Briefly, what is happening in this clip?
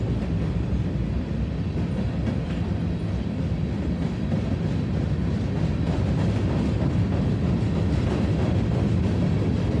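Covered hopper cars of a freight grain train rolling past: a steady rumble of steel wheels on the rails.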